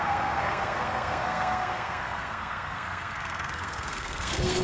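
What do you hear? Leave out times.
Twin-turbo Nissan 350Z's V6 engine running, its pitch sliding slowly down.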